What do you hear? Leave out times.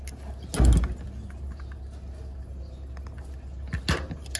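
Handling of a hot glue gun and a small plastic toy shell: scattered light clicks and three sharp knocks.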